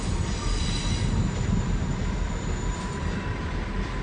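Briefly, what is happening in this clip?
Multiple-unit passenger train running over pointwork.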